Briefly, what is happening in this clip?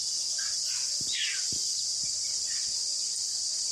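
A steady high-pitched insect chorus, like crickets or cicadas, with scattered short bird calls over it, many sweeping down in pitch.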